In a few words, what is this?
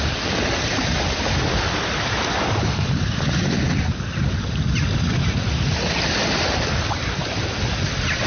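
sea waves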